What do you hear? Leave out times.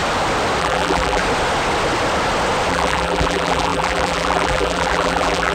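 Loud, steady rushing of splashing water, like pool bubblers and a sheer water feature running, with no change in level.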